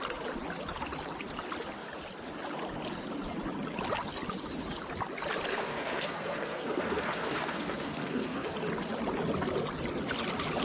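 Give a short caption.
River current flowing steadily past the bank.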